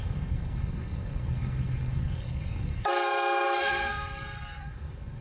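Portable train horn blasting once, about two and a half seconds in: a loud chord of several tones held for about a second, then tapering off over the next second.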